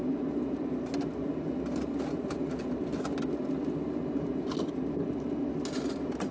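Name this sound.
metal duct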